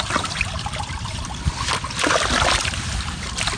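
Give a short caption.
Muddy ditch water trickling at a culvert mouth, with a low rumble underneath.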